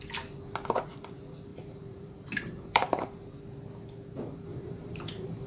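Pieces of raw chicken dropped into a wok of turmeric coconut broth: a few short, soft wet plops and splashes, the loudest about three seconds in, over a faint steady hum.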